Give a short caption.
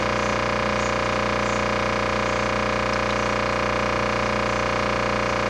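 A steady electrical-sounding hum made of many fixed tones.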